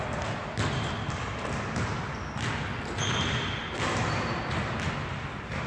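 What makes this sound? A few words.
basketball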